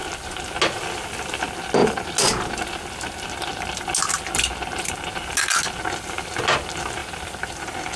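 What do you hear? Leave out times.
A spoon stirring and scraping thick rice porridge in a saucepan, with knocks of the spoon against the pot.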